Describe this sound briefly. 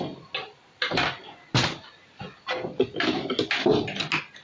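Knocks, thuds and clatter of a CRT television being handled and turned over onto its screen on a wooden workbench.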